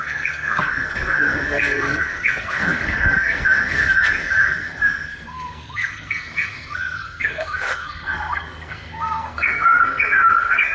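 Birds chirping and calling, many short notes repeated in quick succession, louder near the end.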